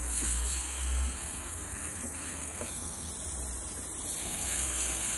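Garden hose spray rinsing foam off a car's wet roof and windows, a steady hiss of water hitting the bodywork and glass.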